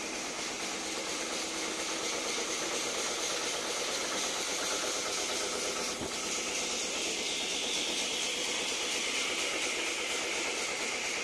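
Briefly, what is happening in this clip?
Sawmill machinery running steadily: a continuous engine-like hum with a strong, high hiss over it.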